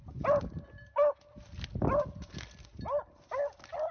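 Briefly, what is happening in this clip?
A single beagle baying on a rabbit's scent trail.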